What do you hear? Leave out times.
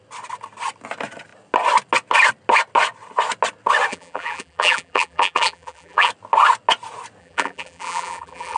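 Bone folder rubbing freshly glued book cloth down onto a board slipcase to bed it and break it over the edges.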